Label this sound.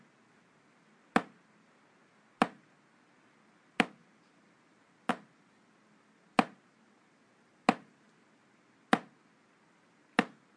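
drumstick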